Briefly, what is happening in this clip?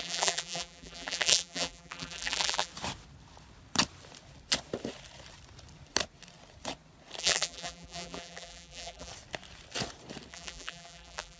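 Thick beaded slime stretched and pulled apart by hand, giving dense crackling and tearing.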